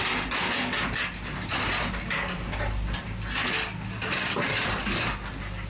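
Excavator bucket scraping and knocking through broken concrete slabs and rubble: a quick, uneven run of clunks, cracks and grinding scrapes of concrete chunks, over the low steady hum of the machine's engine.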